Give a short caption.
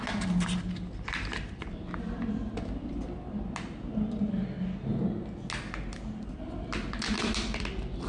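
The wrapper of a Kinder Joy egg is crinkled and torn off by hand. The sound is a run of irregular crackles and short rips, with a few sharper clicks as the plastic capsule is handled.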